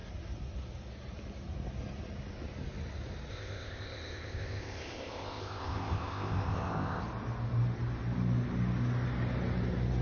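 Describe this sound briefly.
A motor vehicle drives past.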